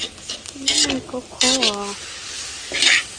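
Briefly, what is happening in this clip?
Metal spatula scraping and knocking against a metal wok in quick, irregular strokes, over a steady sizzle of glass noodles and minced pork frying.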